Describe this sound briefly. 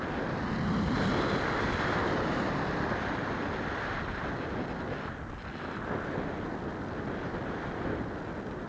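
Airflow rushing over the onboard camera's microphone on a model airplane in flight, swelling and easing as the plane manoeuvres. A faint high whine rises and falls above it.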